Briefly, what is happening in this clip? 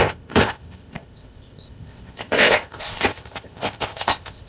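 A few sharp plastic clicks and knocks as the stock grille of a 2014 Range Rover is unclipped and pulled off.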